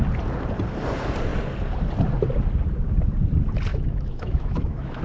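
Water sloshing against a kayak hull, with a steady low rumble of wind on the microphone and a few scattered small clicks and knocks.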